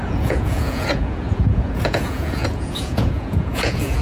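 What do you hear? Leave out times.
Kitchen knife cutting an eggplant on a plastic cutting board: the blade scraping through the flesh, with scattered sharp taps where it meets the board.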